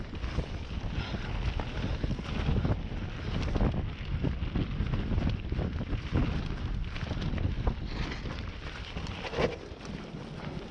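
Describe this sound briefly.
Wind rushing over the camera's microphone and tyres rolling over a rough trail, with frequent knocks and rattles from a mountain bike descending at speed.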